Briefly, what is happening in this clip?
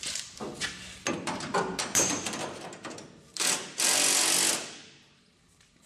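Hammer blows on the sheet-metal floor pan and firewall of a 1957 Chevy Bel Air body, sharp ringing metal strikes in a quick irregular series, the panel bouncing back rather than moving.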